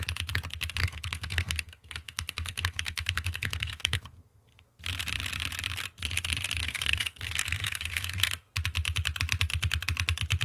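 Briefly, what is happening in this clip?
Typing on a mechanical keyboard fitted with unlubricated Haimu RAW linear switches (long-pole linears with full POM housings and UHMWPE stems): a fast, steady run of keystrokes with an audible spring ping.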